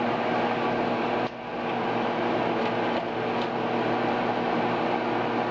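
Clothes dryer running, its exhaust air rushing out through the vent duct, with a steady hum under the rushing noise. The sound dips sharply for a moment about a second in.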